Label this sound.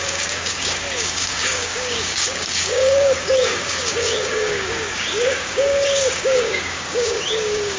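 pigeon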